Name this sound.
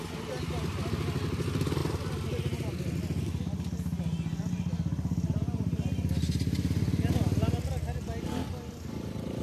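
motorcycle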